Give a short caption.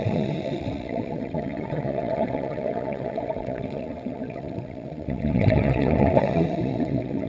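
Scuba breathing through a regulator, heard underwater.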